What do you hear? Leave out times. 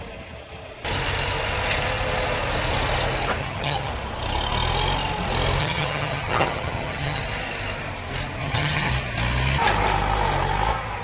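Kubota tractor's diesel engine working under load as its front dozer blade pushes against a small tree, with scattered cracks and knocks as the trunk and roots give way.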